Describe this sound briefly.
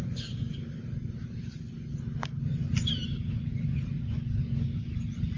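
Outdoor ambience.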